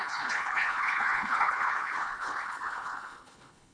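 Audience applause, a steady patter of clapping that dies away shortly before the end.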